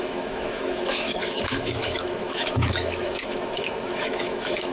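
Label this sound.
chopsticks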